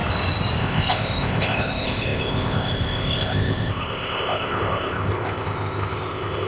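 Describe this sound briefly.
Busy road traffic: cars and buses running steadily.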